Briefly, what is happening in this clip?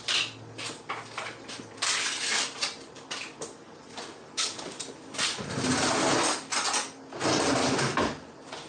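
Off-camera kitchen handling noises.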